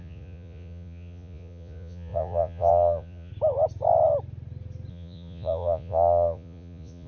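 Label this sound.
dove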